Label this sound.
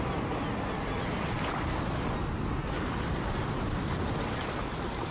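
ocean waves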